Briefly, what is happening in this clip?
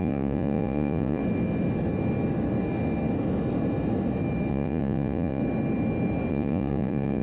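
Airbus A319 jet engines at climb power, heard from inside the cabin.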